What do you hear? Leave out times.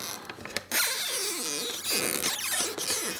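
Adhesive being peeled and stretched as a tablet battery is pried and pulled free of its glue.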